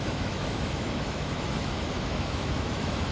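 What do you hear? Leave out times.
Waterfall rushing: a steady, loud noise of water pouring over rock and crashing into a pool.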